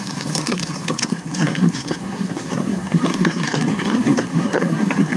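Scattered, irregular light clicks and ticks over a steady low rumble: handling noise from a fishing rod and reel being worked slowly.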